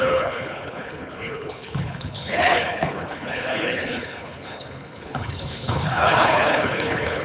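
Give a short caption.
Indistinct voices of players calling out in a large, echoing gym, with sharp knocks of a volleyball being hit and bouncing on the hardwood floor.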